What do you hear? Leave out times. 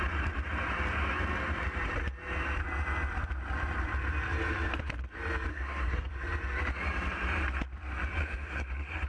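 Onboard sound of an electric power-racing kart at speed: a motor whine that rises and falls with speed over a heavy rumble of wind and vibration, with scattered knocks.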